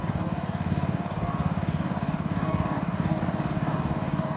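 John Deere riding lawn mower's engine running steadily, with a fast, even putter and a thin steady whine above it.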